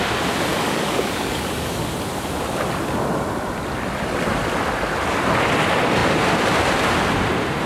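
Sea surf washing onto a beach, with one wave swelling louder about six seconds in and then fading.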